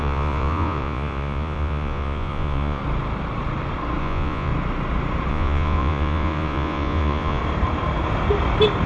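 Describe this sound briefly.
Riding noise from a Honda Vario 125 automatic scooter's single-cylinder engine, with tyre and wind noise on wet tarmac and passing traffic.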